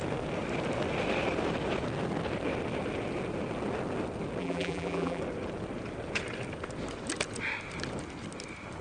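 Cyclocross bike rolling over a dirt and grass course, with wind rushing over the microphone and tyre rumble. A few sharp clicks and rattles from the bike come in the second half, and the rushing eases near the end.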